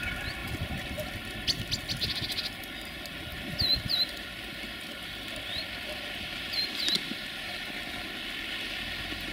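Small birds chirping: a quick trill about two seconds in, then a few short sweeping chirps around four and seven seconds. These sit over a faint, steady hum from the freight train's electric locomotive still far off down the line.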